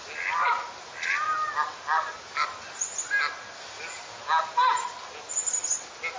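Canada geese honking: a string of short, irregular honks, some overlapping, loudest about half a second in and again about four and a half seconds in.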